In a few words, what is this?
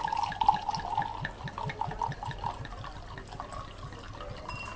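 pouring liquid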